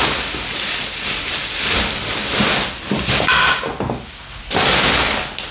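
Clear plastic rubbish bag rustling and crinkling as it is set down and trodden on by platform high heels, with knocks of the heels on the floor. The loudest is a sharp crunch about halfway through.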